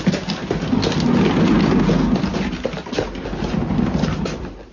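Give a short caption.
A cat exercise wheel turning under a cat, with a rough rumble and the patter and knocks of the cat's paws on its carpeted track.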